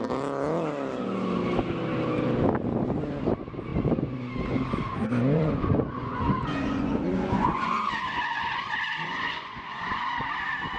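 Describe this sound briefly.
Drift car engines revving hard, their pitch swinging up and down with the throttle.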